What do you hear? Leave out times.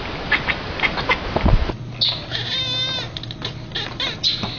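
A tabby cat chattering: quick runs of short clicking chirps over a steady background hiss.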